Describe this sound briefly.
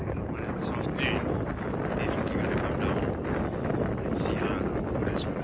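Wind buffeting the microphone in a loud, steady, rough rumble, with a few short hisses higher up.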